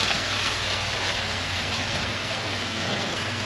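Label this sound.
wind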